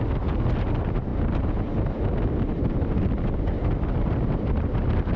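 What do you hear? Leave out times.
Adra–Barabhum MEMU electric multiple-unit train running along the track, heard from its open doorway as a loud steady rumble of wheels on rail with air rushing past.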